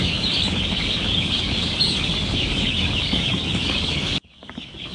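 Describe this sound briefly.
Dense chorus of peeping from hundreds of three-day-old broiler chicks, a continuous high chatter of overlapping calls.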